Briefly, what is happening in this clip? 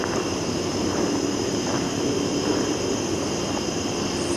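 Steady night chorus of crickets and other insects, a constant high trill, with footsteps along a dirt trail.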